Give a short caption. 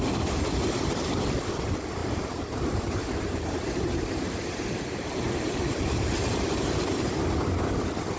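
Rough sea surf breaking and splashing over shoreline rocks, a continuous wash of waves and foam.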